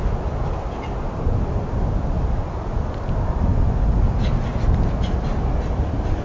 MSP Spotters Park - MSP 30L Operations from Spotters Park
Landings and takeoffs on Runway 30L at Minneapolis/St Paul International Airport recorded from the Spotters Park.
Recorded using Zoom H5